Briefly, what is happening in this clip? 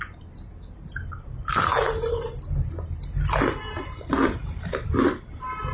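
Close-up chewing and mouth sounds of someone eating baked eggplant casserole, with a fork and knife clicking and scraping on a plate. Many short sharp clicks.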